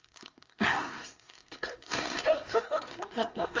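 A plastic snack bag of shrimp crackers crinkling and rustling in bursts as it is yanked at, while someone struggles to pull it open.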